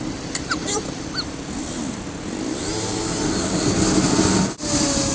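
Motorcycle engine running, its pitch rising and falling as it is revved, growing gradually louder before cutting off abruptly near the end.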